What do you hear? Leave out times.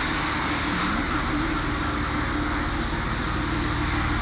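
Sandblasting cabinet running: a loud, steady hiss of compressed air and abrasive blasting inside the cabinet, over the steady hum of its exhaust fan.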